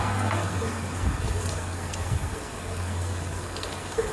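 Batter-coated salmon pieces deep-frying in hot oil: a steady sizzle with scattered crackles and pops. A low steady hum runs underneath.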